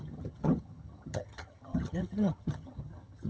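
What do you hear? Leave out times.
Men's voices in short, low calls and vocal sounds.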